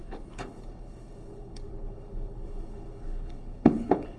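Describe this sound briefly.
A spoon rapping about a dozen times in quick succession against a bowl, knocking ricotta cheese off the spoon, each tap ringing briefly.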